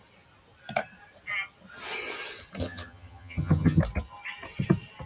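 Typing on a computer keyboard: a few scattered clicks, then a quick run of separate keystrokes in the second half.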